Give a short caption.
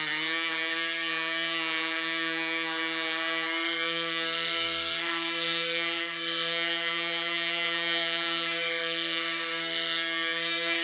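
PAW 55 (0.55cc) model aero two-stroke diesel engine running steadily on a test stand at about 10,000 rpm, a high buzz whose pitch wavers slightly.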